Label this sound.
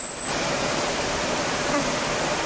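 insect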